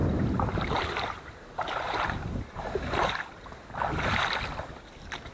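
Water splashing and sloshing in repeated swells, about once a second.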